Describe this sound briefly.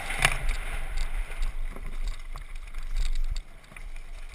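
Mountain bike descending at speed.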